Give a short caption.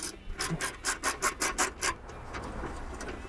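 Socket ratchet being worked back and forth to back out a motorcycle fender bolt.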